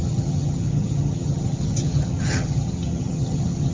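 Low steady background hum, with two brief faint scratchy sounds just past the middle.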